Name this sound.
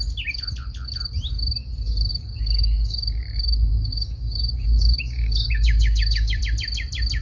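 songbirds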